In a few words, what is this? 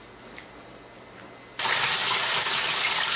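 water tap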